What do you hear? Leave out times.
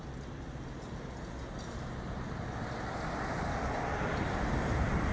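Road traffic at a city intersection.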